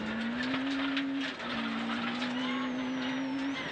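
Rally car engine at high revs under hard acceleration, heard from inside the cabin, with two upshifts: one about one and a half seconds in, another near four seconds. Gravel and stones clatter against the underbody throughout.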